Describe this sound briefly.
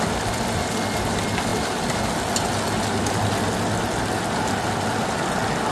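Steady hiss of falling rain.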